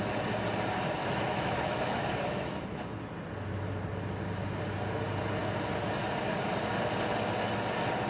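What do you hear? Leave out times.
Driving noise of a large road vehicle heard from inside the cab: steady engine drone and road noise.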